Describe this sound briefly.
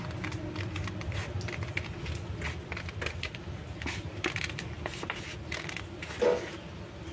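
Steel scissors snipping through paper: irregular short cuts and paper rustle as a circle is cut out, with a few sharper, louder clicks.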